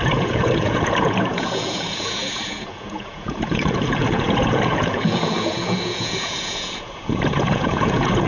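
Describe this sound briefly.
Scuba diver breathing underwater through a regulator.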